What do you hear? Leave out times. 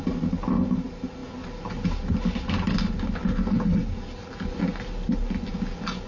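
A sheet of paper being folded and creased by hand for a paper airplane: irregular rustling and crinkling, with several sharp crackles as the folds are pressed flat.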